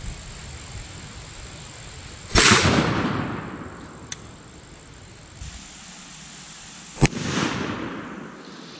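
.410 bore shotgun firing #4 buckshot, two shots about four and a half seconds apart, each a sharp blast followed by an echo rolling away over a second or so.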